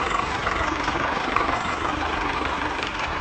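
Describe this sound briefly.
Miniature model tractor's motor running steadily as it drives along with its trailer.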